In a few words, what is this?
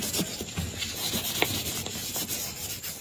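rag rubbing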